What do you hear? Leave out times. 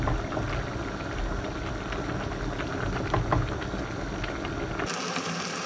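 Pork pochero stew simmering in a pan, a steady bubbling broth, with a few light knocks of a wooden spoon against the pan.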